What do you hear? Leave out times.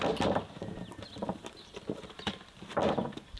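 Irregular knocks and clatters from a wheelbarrow being wheeled over rough ground, with footsteps in rubber boots.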